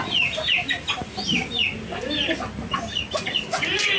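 Chickens clucking, with many short, high calls that fall in pitch, several a second, and a few light clicks among them.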